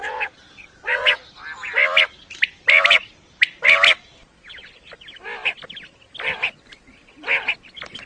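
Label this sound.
quail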